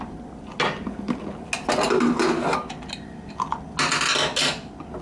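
Metal clanks and scrapes of a Hawkins pressure cooker's lid being unlatched and lifted off the pot, with a string of separate knocks and the densest clatter in the middle and near the end.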